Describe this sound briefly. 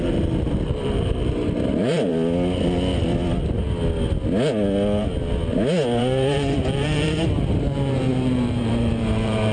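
KTM 125 SX single-cylinder two-stroke dirt bike engine being ridden hard, revving up and down as the throttle is worked.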